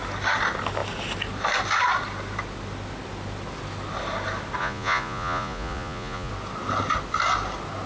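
Skateboard scraping on the concrete walls of an empty pool: several short scrapes of wheels and trucks on concrete as the board carves, spaced a second or more apart.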